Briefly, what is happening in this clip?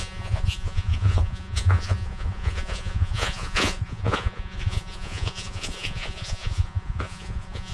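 A pack of motorcycle brake pads being opened by hand: irregular crinkling and tearing of the packaging with small clicks and rustles throughout.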